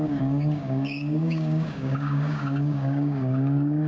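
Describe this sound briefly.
Mazda RX-7 rotary engines revving hard in a run of short clips.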